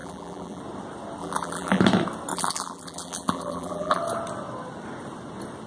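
A bunch of keys on a keyring jangling and clinking as a car key remote fob is handled and turned over, in a cluster of rattles and clicks from about one and a half to four and a half seconds in.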